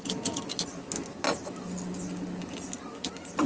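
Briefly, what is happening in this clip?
Small plastic electrical parts (a power strip and a plug) handled on a wooden workbench: scattered clicks, taps and rattles.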